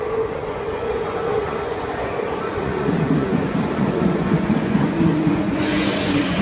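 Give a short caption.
Orange electric commuter train on the JR Osaka Loop Line pulling into the platform: a motor whine falls steadily in pitch as it slows, over a loud rumble of wheels on rail.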